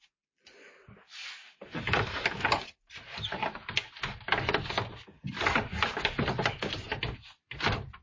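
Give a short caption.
Plastic cooling fan shroud of a 2011 Jeep Grand Cherokee being wrestled loose by hand.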